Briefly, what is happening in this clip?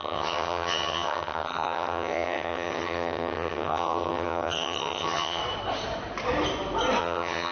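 Badminton rackets striking shuttlecocks in doubles rallies across several courts: sharp cracks at irregular intervals, echoing in a large sports hall, over indistinct chatter of players.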